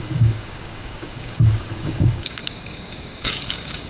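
Soft low thumps of fishing gear being handled aboard a kayak, then a few sharp clicks over a faint steady hiss from about halfway through.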